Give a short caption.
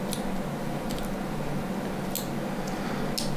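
Small plastic and metal parts of a Nokia N93 handset clicking as they are pressed and fitted together by hand: about five short, sharp clicks.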